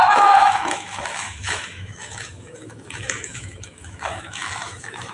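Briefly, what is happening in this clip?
Gift-wrapping paper crinkling and tearing as a present is unwrapped by hand, in scattered crackles.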